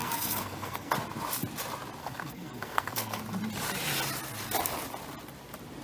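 Rustling of tent fabric and bedding with a few light knocks, as someone moves around inside a dome tent, in irregular bursts.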